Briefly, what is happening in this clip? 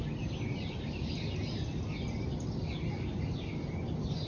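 Small birds chirping steadily in the background over a constant low ambient rumble.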